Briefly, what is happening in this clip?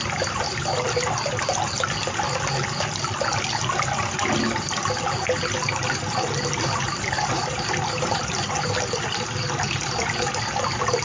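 Small waterfall spout pouring from stone steps into a koi pond: steady splashing and trickling of falling water.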